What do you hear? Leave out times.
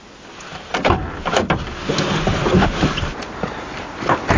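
Car door being opened with two sharp clicks of the latch.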